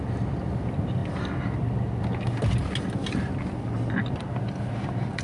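A man chewing a soft gummy with his mouth closed: faint wet mouth clicks, with one sharper click about two and a half seconds in, over the steady low hum of a car cabin.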